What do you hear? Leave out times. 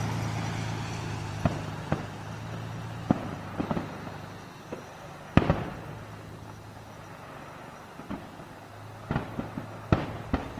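Aerial fireworks shells bursting: a long, irregular series of sharp bangs.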